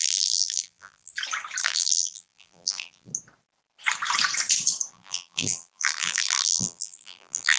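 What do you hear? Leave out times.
Water splashing and pouring as a baby monkey is hand-washed over a plastic basin, water running off it into the basin and onto a tiled floor, in many short irregular bursts with brief gaps between.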